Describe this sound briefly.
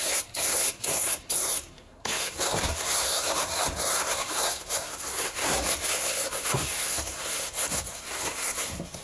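A rag scrubbing and wiping inside the combustion chambers of a 243-casting aluminum LS cylinder head, a steady scratchy rubbing that clears out metal debris and dirty residue.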